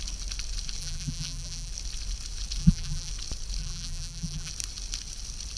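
Underwater ambience picked up by a camera in its housing: a steady fizzing crackle of many faint clicks, with a few short low thumps, the loudest about a third of the way in.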